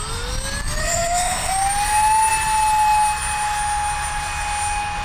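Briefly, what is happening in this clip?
The 50mm electric ducted fan of a model jet whining in flight.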